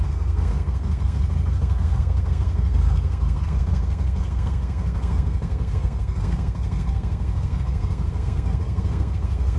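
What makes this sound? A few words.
boat engine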